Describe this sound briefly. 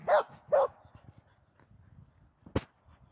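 Dog barking in short, sharp barks.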